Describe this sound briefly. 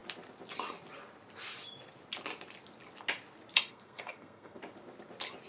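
Close-up mouth sounds of a person eating a sauced bone-in chicken wing: wet chewing, lip smacks and sucking, with irregular sharp clicks.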